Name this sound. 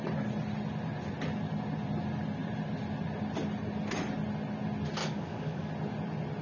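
train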